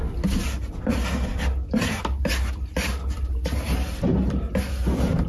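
Metal spackle knife scraping and smoothing joint compound over the seams of a drywall patch, in a series of short strokes roughly one or two a second.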